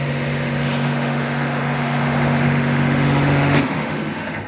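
Komatsu PC220-7 excavator's six-cylinder diesel engine running steadily, then shutting off with a click nearly four seconds in.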